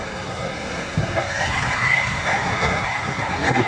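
Mitsubishi Pajero's engine pulling hard under load as the 4x4 climbs out of a flooded mud rut, its wheels churning through mud and water.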